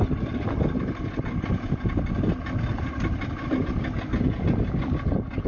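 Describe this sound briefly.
Small open fishing boat's outboard motor idling, with wind rumbling unevenly on the microphone.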